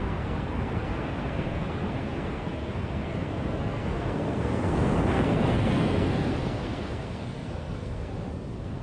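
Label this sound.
ocean waves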